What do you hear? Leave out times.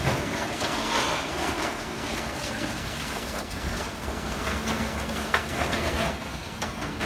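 Heavy stationary material-handling crane running with a steady machine hum while its orange-peel grapple lowers a scrapped military vehicle hull into a steel scrap box, the steel hull scraping and knocking against the box walls.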